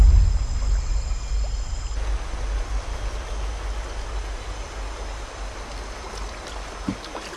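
A sudden deep boom that fades over about two seconds under a high steady ringing tone, then a river flowing, with a few short chirps. A low drone comes in near the end.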